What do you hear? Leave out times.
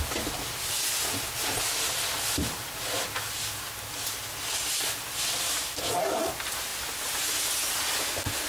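Handling noise from a handheld camera: rubbing and rustling with a few light knocks.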